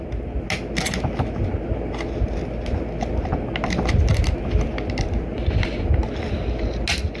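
Scissor blade scraping and prying at a thin clear plastic blister shell, with scattered crinkles and small sharp clicks of the plastic.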